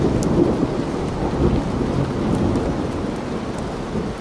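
Steady rain with a long roll of thunder that swells at the start and slowly dies away.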